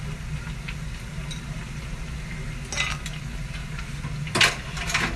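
A steady low hum, with a few light wooden knocks and taps about halfway through and again near the end. The knocks come as a hinged wooden plantain press (tostonera) is worked on a plastic cutting board and flattened plantain pieces are handled.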